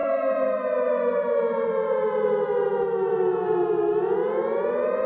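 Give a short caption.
Outdoor warning siren sounding.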